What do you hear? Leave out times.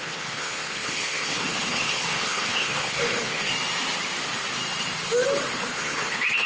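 Steady high-pitched hiss of forest background.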